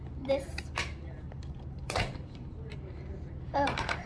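Two sharp plastic knocks about a second apart, the second a heavier thump, from a plastic tub and its lid being handled on a table, with a few faint ticks between.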